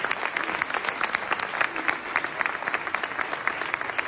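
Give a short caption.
Large audience applauding.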